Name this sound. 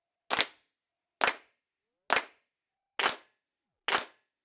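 clapping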